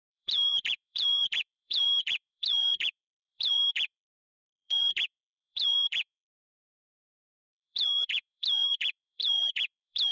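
Male ashy tailorbird (prenjak kepala merah) singing: a string of loud, clear whistled notes. Each note is held on one pitch and ends in a quick upward flick, repeated about once every three-quarters of a second, with a pause of under two seconds about halfway through.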